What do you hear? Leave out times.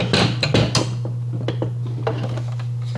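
Sewing machine extension table being pushed and fitted against the machine's bed.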